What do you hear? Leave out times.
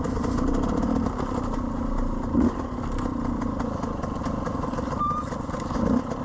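Dirt bike engine running steadily at low to moderate throttle, heard close up from the rider's own bike on a slow trail ride, with no big revs and a few brief knocks.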